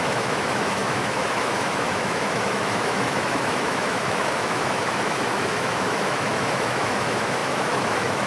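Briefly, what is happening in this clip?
Shallow mountain stream rushing over rocks, heard close: a loud, steady, unbroken water noise.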